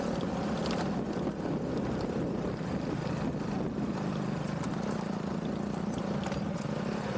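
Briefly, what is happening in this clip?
Motorcycle engine running at a steady pitch as the bike rides two-up along a rough dirt track.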